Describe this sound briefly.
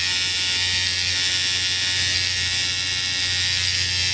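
Stingray X2 rotary tattoo machine running steadily at 8.5 volts, a constant electric buzz, with its gib screw backed out about three full turns to soften the needle stroke.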